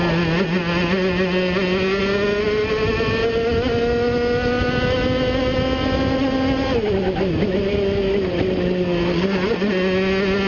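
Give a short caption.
Two-stroke racing kart engine heard on board under hard acceleration.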